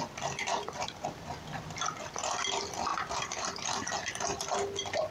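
A utensil stirring a liquid egg-and-milk custard mixture in a glass bowl, tapping against the glass in quick, irregular light clicks.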